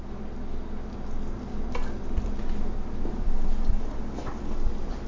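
Dye liquor running and dripping off a hank of wet, freshly dyed fibre back into a glass jar of red dye: a steady hissing trickle with a few sharp clicks.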